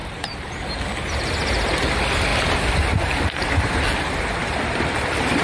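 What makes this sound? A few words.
waves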